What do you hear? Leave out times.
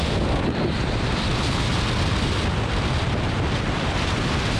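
Loud, steady rush of freefall wind buffeting the microphone.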